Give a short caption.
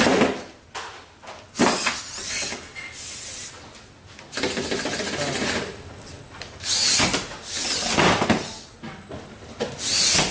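Bioloid GP humanoid robots sparring: their Dynamixel AX-18A servos and aluminium frames make irregular bursts of mechanical noise, with knocks as the robots strike and fall against the table.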